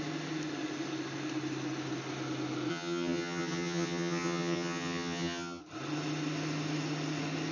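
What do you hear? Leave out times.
Countertop blender blending a fruit smoothie.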